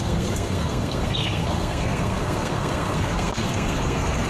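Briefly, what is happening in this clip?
Steady wind noise, an even hiss with no lull.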